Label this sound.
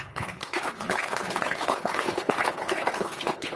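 applause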